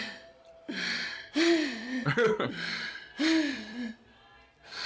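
A person breathing hard, with gasping breaths alternating with short moans that rise and fall in pitch, about four times over. A sharp click about halfway through is the loudest moment.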